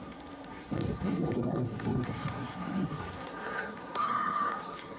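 A loud low rumble on the microphone for about two seconds, then voices calling out on the pitch, including one long high-pitched call.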